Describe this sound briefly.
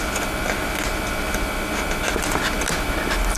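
Fingernails picking at and peeling the protective liner off a strip of double-sided adhesive tape on paper: faint scattered clicks and crinkles.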